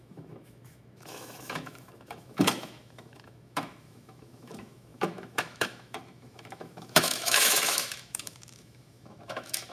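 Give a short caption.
Plastic clicks, knocks and clatter of a Bruder toy garbage truck worked by hand, with several longer rattling stretches as a lifted bin tips small pieces of toy trash into the truck body.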